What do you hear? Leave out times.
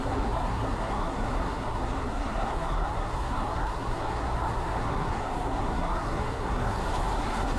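Steady road and engine noise of a car being driven through city traffic, with a constant low rumble and tyre hiss.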